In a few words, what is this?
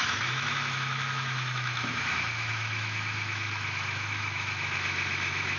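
car engine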